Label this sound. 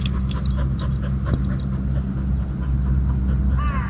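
dog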